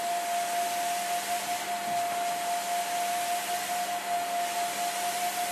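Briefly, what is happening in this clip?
Commercial steam carpet cleaner running with its stainless wand drawn across a rug: a steady motor whine over a rushing hiss of air and steam.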